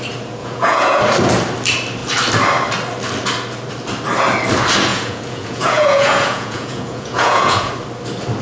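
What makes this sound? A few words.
dog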